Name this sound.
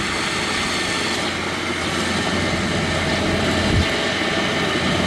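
combine harvester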